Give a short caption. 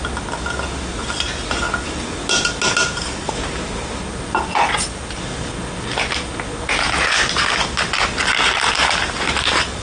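Light kitchen handling at a stainless steel bowl.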